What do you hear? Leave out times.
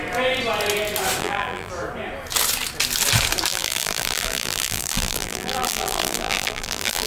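Foil trading-card pack wrappers crinkling and tearing as they are ripped open by hand, in a long run of sharp crackles.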